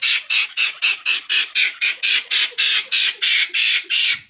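A monkey shrieking in a fast, regular run of harsh, hissing squeals, about four or five a second, that breaks off abruptly shortly before the end.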